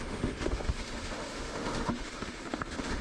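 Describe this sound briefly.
Mountain bike riding fast down a dirt flow trail: a continuous rush of wind and tyre noise, with frequent knocks and rattles from the bike over bumps.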